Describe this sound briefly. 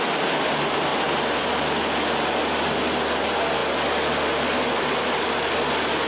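Bangladesh Railway broad-gauge intercity passenger coaches rolling past a station platform: a loud, steady rumble of wheels on rail with a low, even hum underneath.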